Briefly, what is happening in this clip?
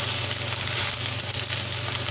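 Shredded cabbage sizzling steadily in hot oil in a metal wok over high heat as it is stir-fried, with occasional light clicks of the chopsticks and spatula against the pan.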